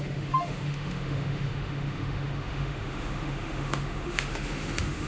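A steady low hum of room noise, with a short high beep about half a second in and a few faint clicks near the end.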